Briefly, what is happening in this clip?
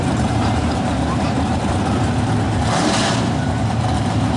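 Two drag-race cars idling loudly at the starting line.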